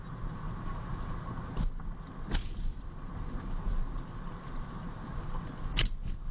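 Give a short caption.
A car driving: a steady engine and road rumble.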